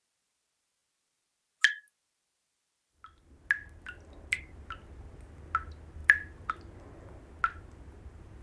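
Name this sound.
water drip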